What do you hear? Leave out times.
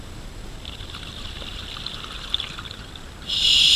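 Scuba diver breathing through a regulator underwater.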